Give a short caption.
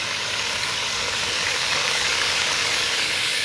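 Hot oil sizzling steadily as food deep-fries in a cast iron Dutch oven.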